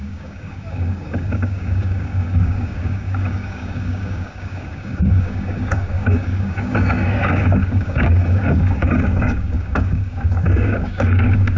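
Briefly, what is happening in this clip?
Wind buffeting the camera microphone with a heavy low rumble, over water rushing along the hull of a sailboat under way, with scattered knocks.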